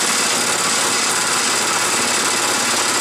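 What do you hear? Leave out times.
Milling machine spindle running a large-diameter rotating cutter steadily through an aluminum plate, cutting an arc-shaped clearance; an even, unbroken machining noise.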